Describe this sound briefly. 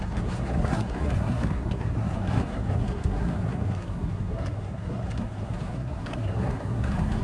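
Vehicle driving on a gravel road: a steady rumble of engine and tyres on loose stones, with wind buffeting the microphone.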